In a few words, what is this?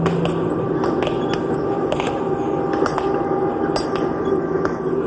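truck, hammer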